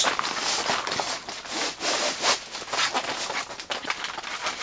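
A foil-faced camping mat and other floor mats being flipped and spread over a tent floor, making a run of rustling, crinkling and rubbing strokes. It is loudest at the very start as the mat comes down.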